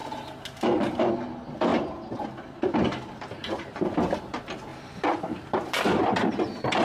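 Metal livestock trailer gates and ramp rattling and banging as they are opened: a string of irregular clanks and knocks.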